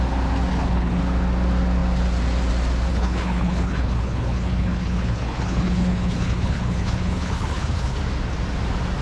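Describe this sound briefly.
City street traffic with a vehicle's engine running close by.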